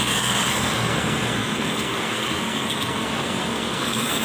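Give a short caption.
Highway traffic passing.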